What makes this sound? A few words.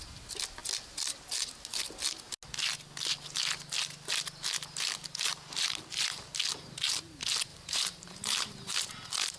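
fish scaler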